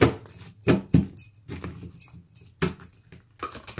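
A deck of tarot cards being shuffled by hand in an overhand shuffle: a string of irregular papery slaps and clicks, with a short pause about three seconds in.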